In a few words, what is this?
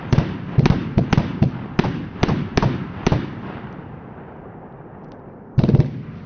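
firework cake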